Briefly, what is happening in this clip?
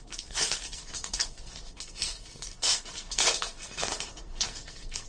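Trading card pack wrapper being torn open and crinkled by hand as the cards are slid out.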